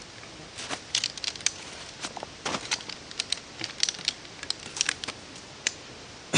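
Fabric rustling and a string of sharp clicks and clacks as the REI Flexlite Chair's folded pole frame is pulled from its nylon stuff sack and its shock-corded aluminum poles snap out and into their hubs; the loudest clack comes near the end.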